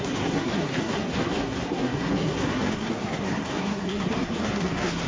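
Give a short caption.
Buell Lightning XB12 STT's 1203 cc air-cooled V-twin running steadily.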